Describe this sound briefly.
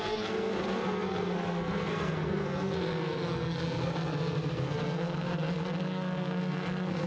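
A pack of four-cylinder pure stock race cars running laps together on a dirt oval. Their engines make a steady, continuous drone, with pitches that rise and fall a little as the cars go around.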